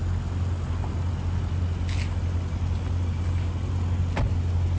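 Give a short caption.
Dodge Challenger Scat Pack's 392 HEMI V8 (6.4-litre) running at a steady low rumble as the car creeps along at walking pace and stops.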